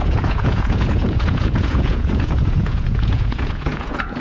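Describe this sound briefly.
Canyon Strive enduro mountain bike descending a rough trail: tyres on rock and gravel and the bike rattling with many small knocks, over a heavy wind rumble on the action camera's microphone.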